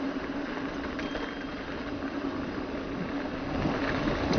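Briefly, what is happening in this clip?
Mountain bike rolling fast down a dirt track: tyres on dirt and loose gravel with wind buffeting the microphone. A steady hum runs underneath, and the noise swells on faster stretches.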